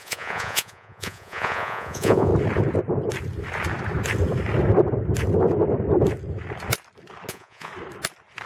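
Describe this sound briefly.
Semi-automatic 9mm M31 Suomi carbine fired in quick single shots.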